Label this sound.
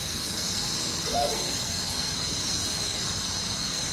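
ambient noise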